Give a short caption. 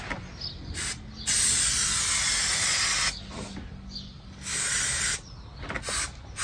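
Aerosol spray adhesive being sprayed in repeated short bursts of hiss, each starting and stopping sharply.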